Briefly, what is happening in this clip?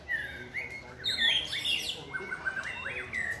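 Caged shamas singing: clear whistled notes that glide up and down, several birds overlapping, ending in a run of quick repeated notes.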